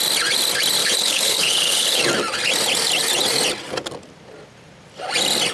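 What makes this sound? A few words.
RC car motor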